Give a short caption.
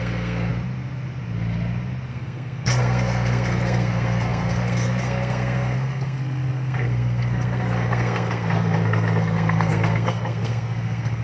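Heavy construction machine's diesel engine running steadily with a low hum.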